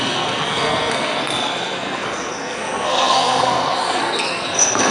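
Table tennis rally: a celluloid ball clicking off paddle and table, with two sharp hits close together near the end, over steady hall noise.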